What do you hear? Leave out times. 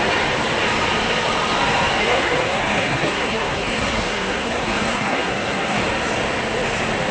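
Steady ambient din with indistinct voices mixed into it, even in level throughout with no distinct events.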